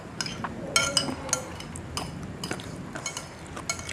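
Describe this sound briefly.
Metal spoons clinking and scraping against china plates as several people eat, a string of light, ringing taps.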